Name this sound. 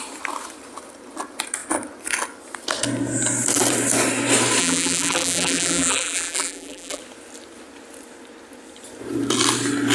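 snack bag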